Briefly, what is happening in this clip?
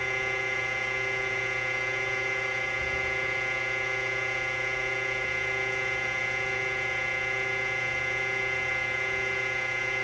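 Harig EZ Surf II CNC surface grinder running.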